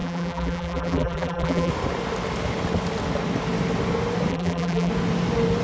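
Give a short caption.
Manitou MLT741-140 V+ telehandler's diesel engine running as the machine drives across the yard, a steady hum with a higher steady whine over it.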